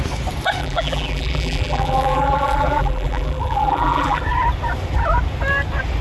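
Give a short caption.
Chickens clucking.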